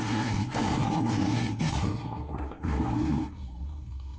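Loud, rough roaring calls of a large animal: a long call, then a shorter one about three seconds in, trailing off.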